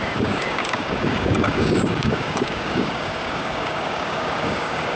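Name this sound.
school bus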